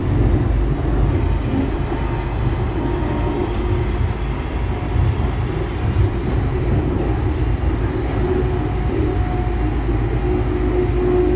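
Light-rail car running along a street, heard from inside the passenger compartment: a steady rumble of wheels and running gear with a constant hum in it.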